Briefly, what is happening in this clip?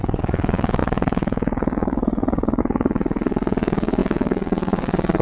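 Helicopter flying low overhead: a deep steady drone with the fast even beat of the rotor blades.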